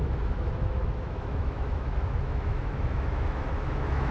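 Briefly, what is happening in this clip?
Road traffic noise from a city boulevard, with a steady low rumble of wind on the microphone while cycling.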